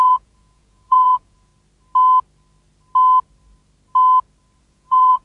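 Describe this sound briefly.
Videotape countdown leader.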